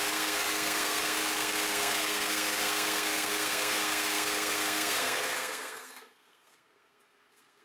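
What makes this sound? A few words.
lawn mower engine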